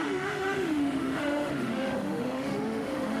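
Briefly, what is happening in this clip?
A pack of compact speedcars running laps on a dirt oval, several engines at high revs whose notes rise and fall as the cars pass.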